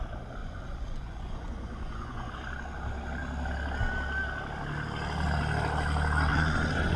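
Parasail tow boat's engine running steadily, growing louder toward the end as the rider is winched down close to the deck, with wind rushing over the camera microphone.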